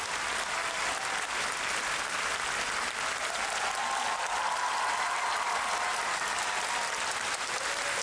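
Large concert audience applauding, a dense steady clatter of many hands clapping.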